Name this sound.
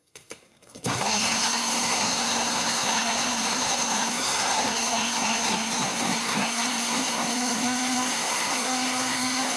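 blender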